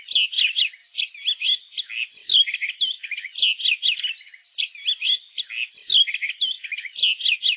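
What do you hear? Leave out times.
Songbird singing.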